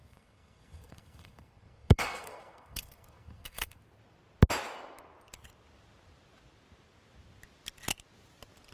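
Two pistol shots about two and a half seconds apart, each with a short fading echo. Between them come a few sharp metallic clicks of a speed reload, the magazine dropped and a fresh one seated, and a few lighter clicks come near the end.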